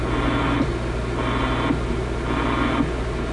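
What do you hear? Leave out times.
RCA A25 vacuum-tube shortwave radio hissing with static through its speaker as its front knobs are turned, with several sharp clicks. A steady whistle stops at the first loud click; the loudest hiss follows it.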